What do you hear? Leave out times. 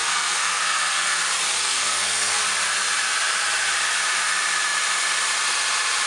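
Fire Ant belt grinder running with a steel sword blade pressed against its abrasive belt.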